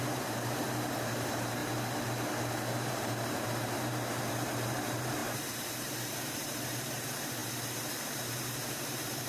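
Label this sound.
jet aircraft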